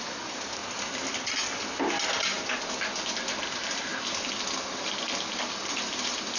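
Mustard, cumin and fenugreek seeds crackling and popping in a spoonful of hot groundnut oil in a metal kadai: a sambar tempering being fried. A cluster of louder pops comes about one and a half seconds in.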